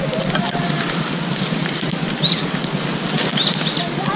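Split-wood campfire burning and crackling, with a few sharp pops from the wood; birds chirp briefly in the background.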